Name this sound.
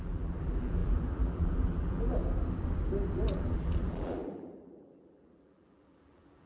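pistol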